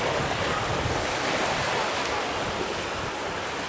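Small waves washing onto a sandy shore, with wind on the microphone: a steady rushing noise.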